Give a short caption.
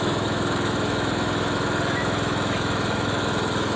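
Riding lawn mower's engine running at a steady speed as the mower is driven along, a continuous even drone with no change in pitch.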